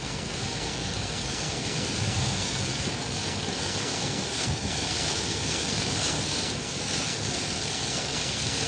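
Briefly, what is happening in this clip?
Very heavy rain drumming on a moving car's roof and windshield, heard from inside the cabin as a loud, dense rushing noise with a low rumble.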